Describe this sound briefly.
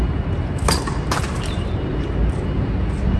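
A tennis serve.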